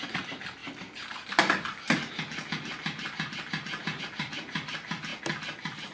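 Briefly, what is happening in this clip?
Battery-powered floppy fish cat toy running, its motor buzzing and its tail flapping rapidly against a hardwood floor, with a few louder knocks as it is batted around.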